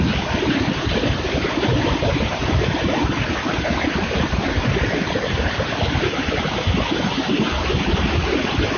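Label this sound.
wind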